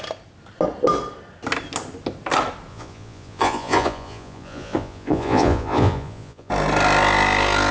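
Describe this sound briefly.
Clinks and knocks of a steel dog bowl, a cup and a capsule coffee machine being handled.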